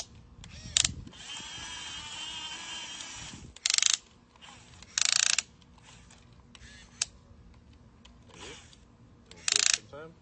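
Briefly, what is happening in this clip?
Remote-control toy excavator's small electric motors whirring as the arm and bucket work, broken by five short, loud bursts of ratcheting clicks.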